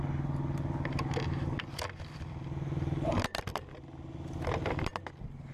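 An engine idles steadily and stops about one and a half seconds in. After that comes action-camera handling noise: knocks and scrapes, with several sharp thumps, the loudest about halfway through and another near the end.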